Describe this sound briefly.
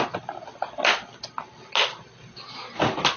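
Eating and handling noises.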